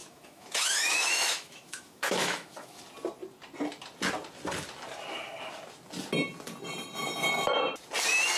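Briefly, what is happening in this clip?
Power drill/driver run in repeated short bursts, its whine rising in pitch as the motor spins up each time, undoing bolts at the flywheel end of a Ford 1.0 EcoBoost engine.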